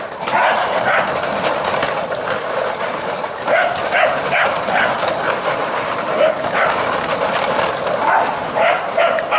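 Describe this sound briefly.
A pack of small terriers, Scottish terriers with a Jack Russell and a Sealyham, barking and yapping in play.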